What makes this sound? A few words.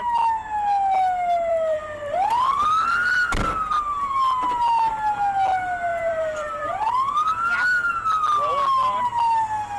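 siren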